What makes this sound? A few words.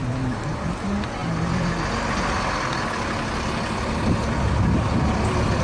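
vehicle engine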